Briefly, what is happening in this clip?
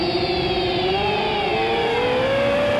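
The four brushless motors (Lumenier 2206 2000kV) of an FPV racing quadcopter spin two-blade 6-inch props, heard from the camera on the quad as a steady buzzing whine.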